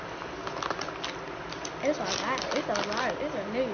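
Plastic candy bag crinkling in scattered short clicks as a hand picks gummies out of it. From about halfway, a person's voice, without clear words, rises and falls over it.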